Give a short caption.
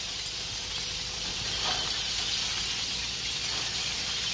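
Load of broken glass and rubble sliding out of a tipping dump truck and down a slope: a continuous rushing hiss of shards and debris pouring. The truck's engine runs underneath.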